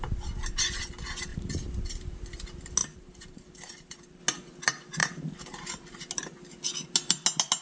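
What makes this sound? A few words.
spoon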